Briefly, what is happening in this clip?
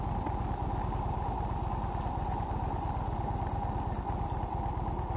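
Motorcycle running at road speed, with a steady rush of road and wind noise picked up by a camera on the fairing.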